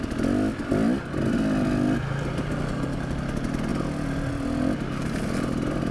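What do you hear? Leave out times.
Husqvarna enduro dirt bike engine running steadily under way on a trail. Later on the pitch rises and falls in several quick revs as the throttle is blipped and chopped.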